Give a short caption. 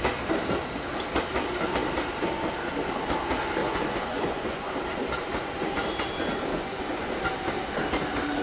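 JR 205-series 5000-subseries Musashino Line electric train running past, its wheels clattering over the rail joints and points.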